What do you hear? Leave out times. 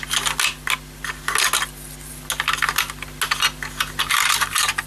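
Irregular plastic clicks and rattles from a toy car's body and parts being handled while a 9-volt battery is fitted into it.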